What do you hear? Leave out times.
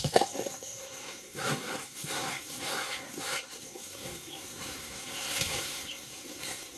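Hand-turned stone mill grinding dried corn kernels.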